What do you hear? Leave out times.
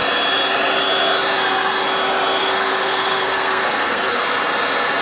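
Ryobi One+ 18V cordless heat gun running, its fan blowing steadily.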